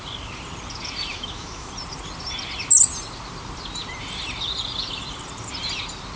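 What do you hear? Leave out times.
Wild songbirds chirping and calling, many short high calls repeated over a faint steady background hum.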